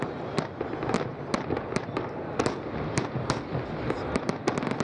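Fireworks display: aerial shells bursting in a rapid, irregular run of sharp bangs and crackles, about three or four a second, over a steady background rumble.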